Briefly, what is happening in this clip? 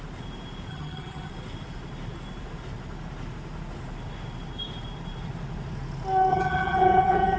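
YDM4 metre-gauge diesel locomotive coming closer and passing, sounding its horn in four long blasts, the last two almost back to back. Under the horn its diesel engine chugs, growing louder as it nears.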